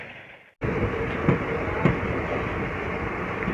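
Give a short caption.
Indian Railways train running.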